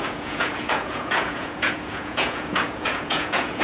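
Four juggling balls slapping into the hands as they are caught and thrown, a short soft impact about three times a second in an uneven rhythm.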